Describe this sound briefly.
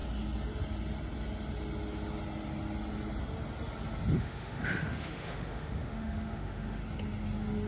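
Kobelco SK200 excavator's diesel engine running steadily as the machine swings and digs in the muddy ditch.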